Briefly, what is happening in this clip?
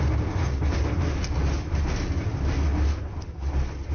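A tram running on its rails, heard from inside the car.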